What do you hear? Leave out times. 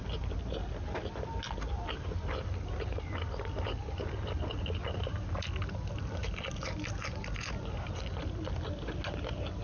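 Close-miked chewing and wet mouth sounds of a person eating pork liver igado with rice, with many scattered sharp smacks and clicks, over a steady low hum.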